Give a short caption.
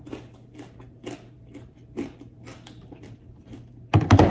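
A person chewing and crunching raw vegetables and green papaya salad close to the microphone.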